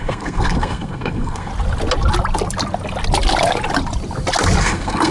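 Water sloshing and lapping against a small fiberglass boat rocking in wind-driven chop, with scattered handling clicks and one louder knock about four and a half seconds in.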